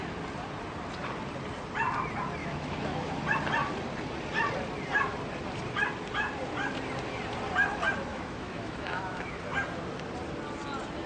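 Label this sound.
dog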